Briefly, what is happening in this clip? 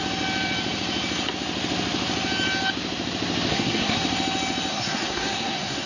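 Sawmill band saw running steadily while mahogany boards are fed through it, the blade cutting wood, with the high cutting noise coming and going between passes.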